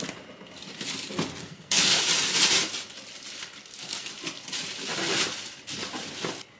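Handling noises: irregular rustling and crinkling, with a louder hissing rush lasting about a second a little over one and a half seconds in.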